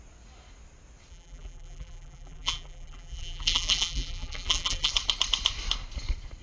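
Airsoft gun firing: a single shot about two and a half seconds in, then two rapid full-auto bursts of sharp clicks, the second lasting just over a second.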